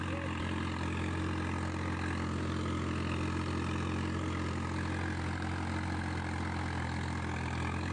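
Swaraj 855 FE tractor's three-cylinder diesel engine running steadily while pulling an 18-disc harrow; the engine note eases slightly near the end.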